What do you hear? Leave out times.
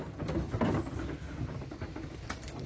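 Goats eating silage at wooden pen troughs.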